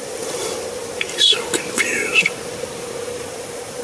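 A person whispering a few words over about two seconds, the loudest sound coming about a second in, over a faint steady hum.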